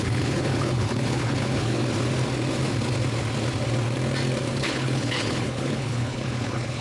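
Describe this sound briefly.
Quad bike (ATV) engines running as the machines drive up a shallow river.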